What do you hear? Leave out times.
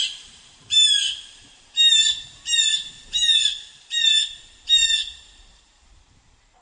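Blue jay calling.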